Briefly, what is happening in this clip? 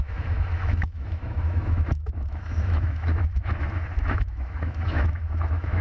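Sea water splashing and rushing over the nose of a surfboard and an action camera's waterproof housing as a surfer paddles through broken waves, over a heavy, steady low rumble of wind and water on the housing.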